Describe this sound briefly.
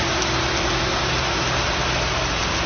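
Electric arc welding on a steel pipe joint: the arc gives a steady crackling hiss, over a low steady hum.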